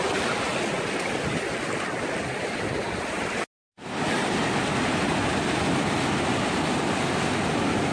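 Sea surf washing onto a sandy beach, a steady rushing noise. It cuts out completely for a moment about three and a half seconds in, then carries on.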